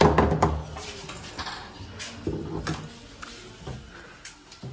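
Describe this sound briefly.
A door being handled and footsteps in a small room.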